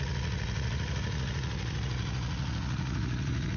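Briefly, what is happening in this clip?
2016 Aprilia Tuono V4 1100 Factory's V4 engine idling steadily, its loudness dipping and rising a few times.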